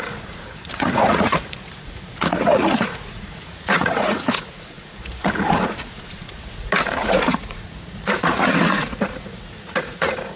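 A wooden stirring stick scraping and knocking against a large metal pot as thick ragi (finger millet) dough is worked with push-pull strokes, repeating about once a second with sharp clicks in places.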